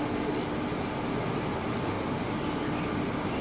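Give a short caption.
Electric locomotive running light at walking pace as it approaches to couple onto the train for the diesel-to-electric engine change.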